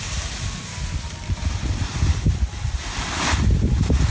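Wind buffeting the microphone in gusts, with dry rice plants rustling as they are handled in the field; a louder rustle comes near the end.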